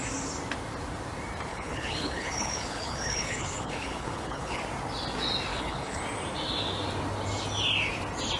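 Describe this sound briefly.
Wild birds chirping and singing, many short high calls over a steady background hiss.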